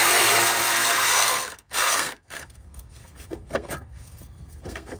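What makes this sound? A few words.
power tool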